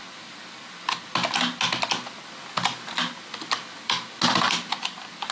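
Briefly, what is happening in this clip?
Computer keyboard typing: keystrokes in short, irregular bursts with pauses between them.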